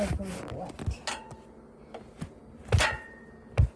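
A child's wavering hum trails off in the first half second. Then come a few light knocks and two loud thumps, about three seconds in and just before the end, as the phone is handled and bumped.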